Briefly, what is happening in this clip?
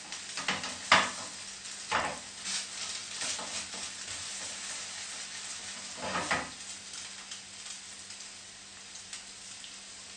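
Pancake frying in a non-stick frying pan over a portable gas stove: a steady sizzle, with a spatula scraping and tapping against the pan several times.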